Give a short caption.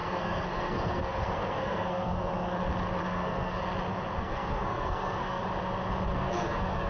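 Dump truck's diesel engine running steadily just ahead, a low droning hum, mixed with road and wind noise from a bicycle drafting close behind it.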